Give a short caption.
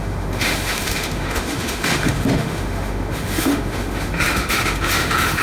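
Plastic bag and foam packing sheet crinkling and rustling as a flat-screen TV is lifted out of its cardboard box and handled, with scuffs against the cardboard.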